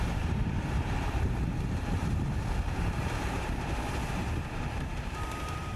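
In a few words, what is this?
bulldozer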